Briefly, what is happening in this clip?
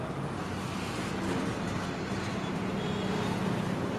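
Steady road traffic noise: a continuous rumble of passing vehicles.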